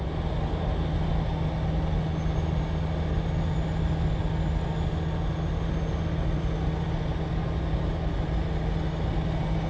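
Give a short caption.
Peterbilt semi truck pulling a tanker at highway speed, heard from a car driving alongside: a steady diesel drone over tyre and road noise.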